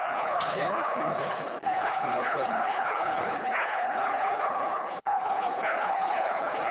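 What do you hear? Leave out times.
A dog barking and yipping repeatedly, with people's voices in the background.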